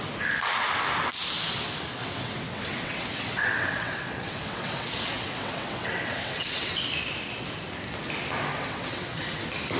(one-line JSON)
{"title": "Hotel Abandonado, Portugal - Water dripping in hotel abandonado", "date": "2019-04-23 15:21:00", "description": "In a cement room in the basement of the abandoned 'Hotel Monte Palace', water dripping from the ceiling into the puddle on the floor. You can also hear vehicles on the road outside and the distant voices of other people exploring.\nZoom H2n XY mics.", "latitude": "37.84", "longitude": "-25.79", "altitude": "562", "timezone": "GMT+1"}